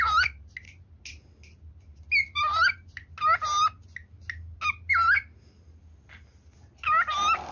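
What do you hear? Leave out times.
Male cockatiel whistling and warbling in short bursts of quickly rising and falling notes, calling for its mate. There are about six bursts.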